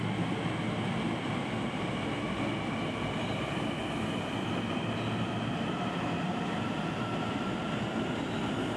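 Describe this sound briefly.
Kawasaki M9 electric multiple-unit train pulling out and gathering speed, its traction motors whining in several tones that rise slowly as it accelerates, over the steady running noise of the cars.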